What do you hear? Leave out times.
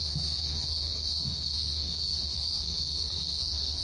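Insects singing.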